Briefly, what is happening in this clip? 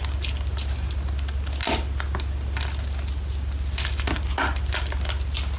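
Phone cases being handled and turned over on a tabletop: soft rustling and scraping, with four sharp clicks and taps of the cases spread through, over a steady low hum.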